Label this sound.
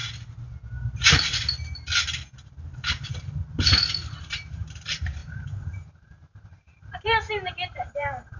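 trampoline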